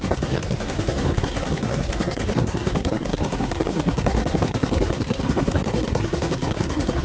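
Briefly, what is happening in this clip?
Bell UH-1 Huey helicopter in flight, heard from inside the cabin: the steady, rapid beat of its two-blade main rotor, loud and unbroken, with a faint steady whine underneath.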